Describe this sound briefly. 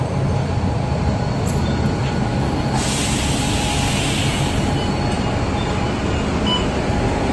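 City bus engine running with road and cabin noise.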